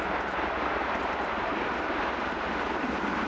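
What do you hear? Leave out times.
A steam-hauled passenger train passing through at speed.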